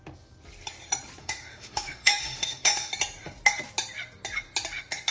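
Kitchen utensils and dishes clinking and scraping against each other: an irregular run of sharp clinks with a short ring, about two a second.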